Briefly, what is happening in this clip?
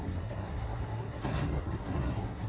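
Kintetsu 1400 series electric train running along the line, heard from inside the front car: a steady rumble of wheels and running gear, with wheel clicks over rail joints at irregular intervals.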